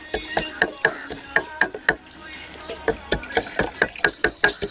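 Knife chopping food on a board: a run of sharp strikes, a short pause just after two seconds in, then quicker strikes.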